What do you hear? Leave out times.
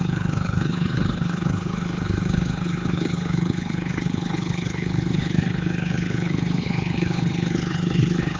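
Walk-behind rotary tiller's small air-cooled single-cylinder diesel engine running steadily while its tines churn soil.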